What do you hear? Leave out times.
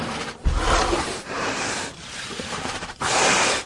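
Bear roars and growls, several in a row, some long and drawn out, with abrupt cuts to silence between a few of them.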